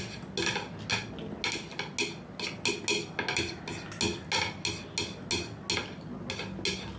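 Chopsticks clicking and tapping against a bowl while noodles are eaten: a quick, uneven run of sharp clicks, about three a second.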